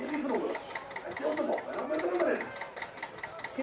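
Small vintage tractor's engine idling with a steady rhythmic ticking, about five ticks a second, under a man's voice.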